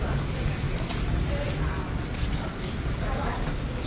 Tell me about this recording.
Walking in the traditional market, traffic sound, Binaural recordings, Sony PCM D100+ Soundman OKM II